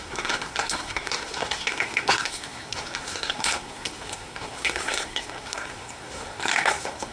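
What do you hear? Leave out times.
Footsteps crunching and crackling in an irregular run of sharp little clicks.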